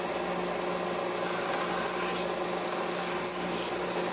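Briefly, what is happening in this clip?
Benchtop belt and disc sander running with a steady motor hum while a cast epoxy jewel is pressed against its 120-grit belt, a rasping grind that swells and eases as the piece is worked against the belt.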